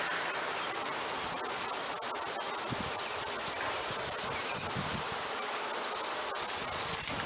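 A steady, high-pitched insect drone, one unbroken tone, over faint outdoor background noise, with a few soft low bumps.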